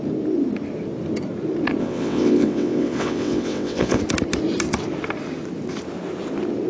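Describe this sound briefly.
Handling noise of a camera being moved about against camouflage clothing: a steady rustling rub.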